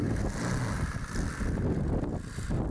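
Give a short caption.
Engine of a large radio-controlled Marchetti SF260 scale model plane running at low power as it taxis, its level rising and falling.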